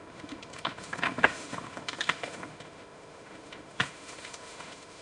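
Dry leaves and twigs rustling and crackling under hands working the ground. The light crackles are scattered, bunch up between about a half and two seconds in, and a single sharper snap comes a little after the middle.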